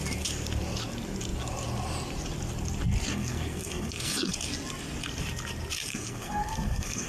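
Domestic pig chewing banana, with a few sharp crunching clicks; the loudest come about three and four and a half seconds in.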